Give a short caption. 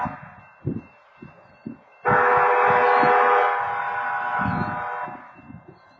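Railroad crossing wayside horn sounding the standard crossing pattern of two long blasts, one short and one long, a chord of several tones.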